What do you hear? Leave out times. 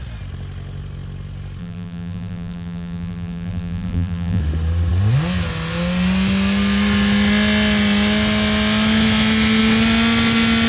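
Suzuki GSX-R1000R's inline-four engine held at high revs in a water-box burnout, the rear tyre spinning on the wet track.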